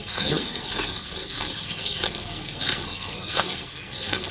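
Cow being milked by hand: milk squirting into a bucket in a quick even rhythm, about twice a second. Small birds chirp now and then, and a brief low sound comes about half a second in.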